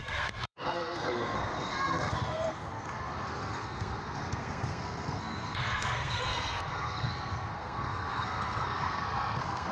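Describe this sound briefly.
Indoor volleyball match sound in a large hall: steady crowd and player chatter with sharp ball contacts and sneaker squeaks on the court.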